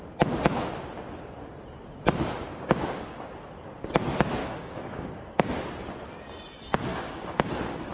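Diwali firecrackers going off one after another: about nine sharp bangs at irregular intervals, each trailing off in an echo.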